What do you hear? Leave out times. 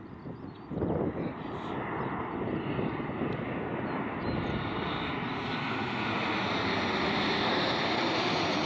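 Boeing 737-800 jet airliner's CFM56 turbofan engines on final approach, flying low overhead.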